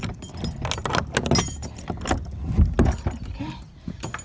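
A bunch of metal keys on a ring and chain jangling and clicking against a padlock as it is worked open one-handed, with a low knock about three seconds in.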